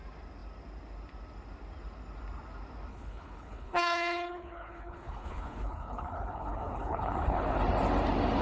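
Electric locomotive sounding its horn once, a single-note blast of just over a second, about halfway through. Afterwards the rumble of the approaching train on the rails grows steadily louder.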